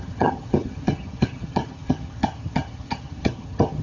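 Wooden pestle pounding in a mortar, crushing salt and chillies for chilli salt: a steady run of dull knocks, about three a second, the first the loudest.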